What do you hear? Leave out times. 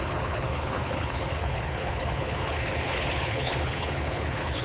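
Steady low rumble of a moving bus heard from inside the cabin: engine and tyre noise on the road, with a few faint clicks.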